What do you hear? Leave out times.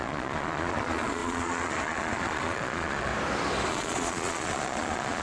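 Road traffic.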